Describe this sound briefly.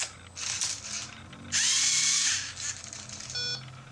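Lego Mindstorms NXT servo motors whirring in short repeated bursts, one after another with brief pauses, as the robot turns and flips a Rubik's Cube through its solving moves.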